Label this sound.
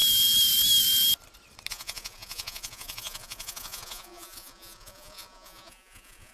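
rotary tool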